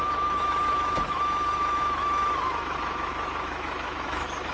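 Toy RC tractor running, with a steady high whine that cuts out about two and a half seconds in, over a continuous engine-like sound with an even low pulsing.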